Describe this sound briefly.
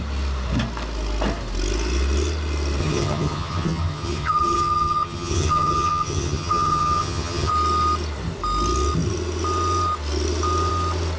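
CAT 938G wheel loader's diesel engine running and changing pitch as it works.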